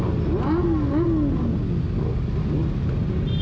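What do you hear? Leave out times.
Motorcycle running at road speed in a group ride, with steady wind noise on the microphone.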